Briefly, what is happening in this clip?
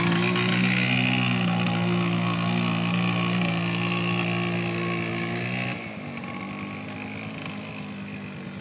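Kawasaki Bayou 220 two-wheel-drive ATV's single-cylinder four-stroke engine revving up and running hard under load through mud.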